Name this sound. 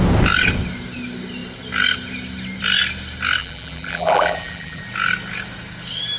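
toucan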